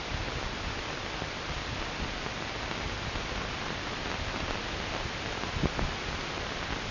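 Steady hiss and crackle of the blank audio track of a silent newsreel, with no other sound, and a couple of faint clicks about five and a half seconds in.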